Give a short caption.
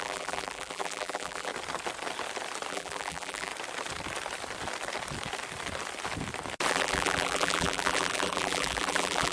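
Steady hiss of heavy rain, with scattered dull low thumps.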